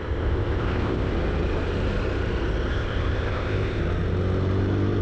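Honda CG Titan 160's single-cylinder four-stroke engine running as the motorcycle rides through traffic, its pitch rising gently over the last couple of seconds as it picks up speed, under a steady rush of wind and road noise.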